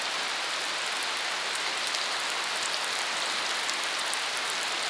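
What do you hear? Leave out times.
Steady rain falling on wet, puddled pavement: an even hiss of drops, with the fine ticks of individual splashes on top.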